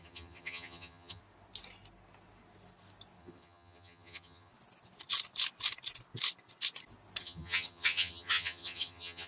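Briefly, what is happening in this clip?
Handling noise as an air cartridge is pushed and worked into a bicycle dropper post.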